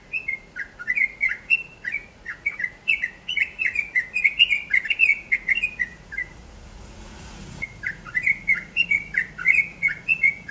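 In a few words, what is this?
songbird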